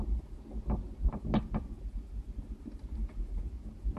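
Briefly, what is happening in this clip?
Harvest mice scrambling around their enclosure and its plastic exercise wheel.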